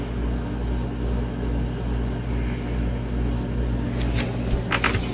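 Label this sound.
fan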